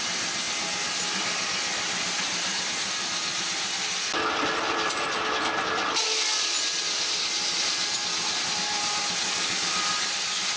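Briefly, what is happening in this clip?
Old-time circular sawmill and the steam engine powering it running, a loud steady hiss-like noise with no distinct beat. The sound shifts abruptly in tone several times.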